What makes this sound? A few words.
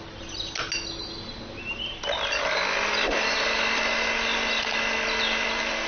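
hand mixer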